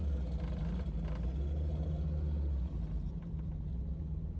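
Turbocharged Honda GSR four-cylinder engine running at low revs, heard from inside the cabin as a steady low drone that eases off a little about three seconds in.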